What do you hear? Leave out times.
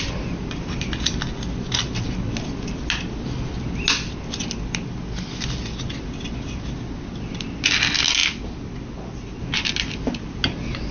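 Small Lego-compatible plastic bricks clicking as they are pressed together and handled, with scattered sharp clicks and a few short rattles.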